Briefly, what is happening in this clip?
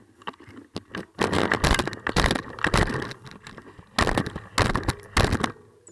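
A bicycle's handlebar-mounted camera picks up loud, irregular knocks and rumbles as the bike turns and moves off through snow.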